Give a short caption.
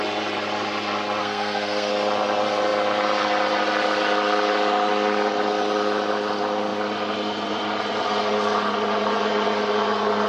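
Grob G120TP's turboprop engine and propeller running as the aircraft taxies, a steady hum of several pitches over a turbine hiss.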